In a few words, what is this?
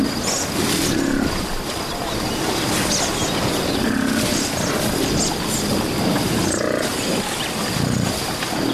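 buffalo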